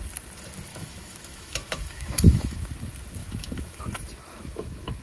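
Eggs frying in a pan, sizzling with scattered crackles and pops. One heavy thump about two and a half seconds in.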